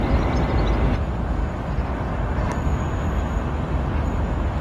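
Steady low outdoor rumble of wind and distant traffic at a railway platform, with faint bird chirps in the first second. No train passes.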